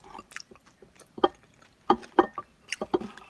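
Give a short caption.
A person chewing a mouthful of chili and corn chips close to the microphone: irregular soft crunches and wet mouth clicks.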